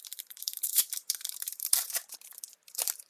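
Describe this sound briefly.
Foil wrapper of a baseball card pack being torn open and crinkled.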